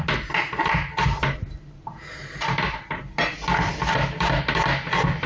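Kitchen knife chopping peeled raw potatoes into coarse cubes on a plastic cutting board. The blade knocks on the board in quick repeated strokes, pauses about one and a half seconds in, then picks up again.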